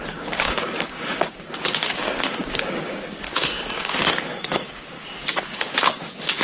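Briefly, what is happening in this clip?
Dead twigs and dry branches crackling and snapping as someone climbs and steps through a heap of cut brush. The snaps come irregularly over a light rustling.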